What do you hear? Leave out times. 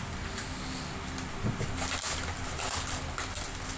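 Gift wrapping paper being torn and pulled open by hand.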